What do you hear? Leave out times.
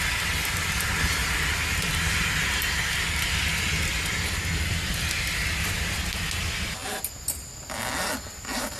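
Wood fire burning with a steady hiss and a few sharp crackles.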